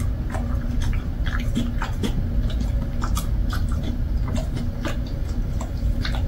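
A Jindo dog chewing and licking at a piece of kangaroo jerky: faint, irregular clicks and smacks of the mouth, over a steady low hum.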